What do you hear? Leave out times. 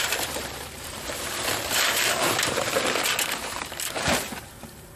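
Dry concrete mix poured from a paper sack into a steel drum with water in it: a continuous grainy hiss and crackle of sand and gravel pouring in, with the sack's paper rustling.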